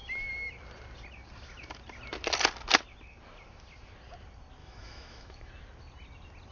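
Plastic clacking from a Nerf Mega blaster being primed: a quick rattle of clicks about two and a half seconds in, ending in one sharp snap. A brief high chirp sounds near the start, and another sharp snap comes right at the end as a dart is launched.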